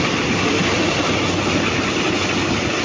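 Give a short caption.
Passenger train running along the track.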